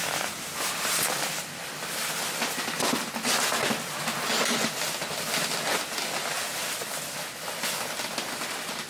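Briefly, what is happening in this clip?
Shiny nylon snowsuit fabric rustling and crinkling as it is handled and moved during a change of clothes, with a few sharp snaps.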